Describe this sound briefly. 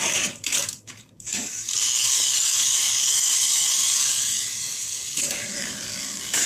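Battery-powered toy train engines running on plastic track: a loud, high-pitched whir of their small motors and gears.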